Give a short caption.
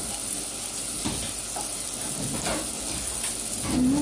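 Onion, garlic and ginger frying with curry powder in a non-stick saucepan: a steady sizzle, with short scraping strokes as the mixture is stirred in bursts.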